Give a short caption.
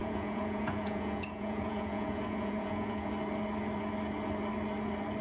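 Electric stand mixer running at a steady speed, its beater turning flour and butter in a stainless steel bowl, with a few sharp clicks along the way.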